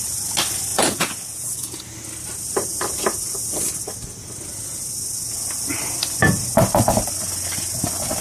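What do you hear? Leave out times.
Pneumatic impact wrench undoing wheel nuts.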